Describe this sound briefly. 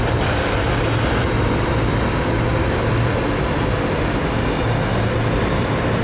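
Lockheed C-130H Hercules taxiing, its four Allison T56 turboprop engines and propellers running in a steady low drone.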